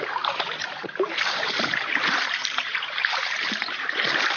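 Water splashing and sloshing in a shallow creek as people wade through it, a dense run of small uneven splashes.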